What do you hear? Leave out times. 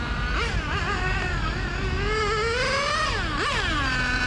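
OS Max R21 nitro engine of a Serpent 990 Viper 1/8-scale 4WD on-road RC car, just run in and running rich. It revs up and down over and over as the car accelerates and brakes around the track.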